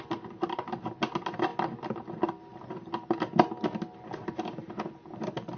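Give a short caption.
Rapid, irregular small clicks and taps of metal clock parts being handled as a Junghans clock movement is worked free of its case, with a faint steady tone underneath.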